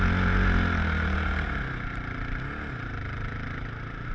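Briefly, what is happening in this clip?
Off-road vehicle engine running under way, its note stepping up and down in pitch, with a steady rush of wind over a helmet-mounted microphone.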